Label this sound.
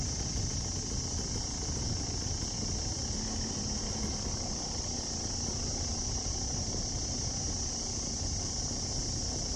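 motorcycle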